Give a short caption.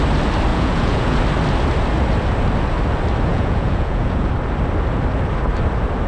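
Steady road and wind noise of a car driving at speed, an even rush with no distinct events.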